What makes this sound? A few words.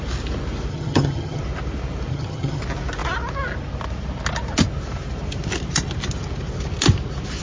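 car engine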